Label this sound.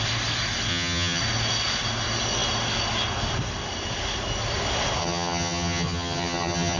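jet engine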